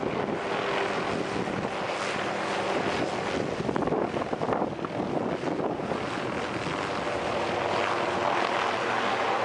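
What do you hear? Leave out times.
A helicopter flying low overhead, its rotor and engine running steadily.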